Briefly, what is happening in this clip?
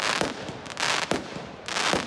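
Fireworks display.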